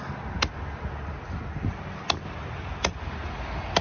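Meat cleaver chopping through a large qattan (barbel): four sharp strikes at uneven intervals, over a low steady background rumble.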